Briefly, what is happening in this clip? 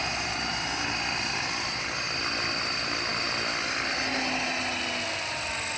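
500-size RC model helicopter flying: steady rotor whir with a high motor whine, its pitch sliding up and down as it manoeuvres.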